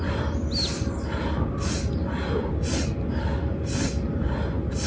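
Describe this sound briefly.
Fast, rhythmic pranayama breathing.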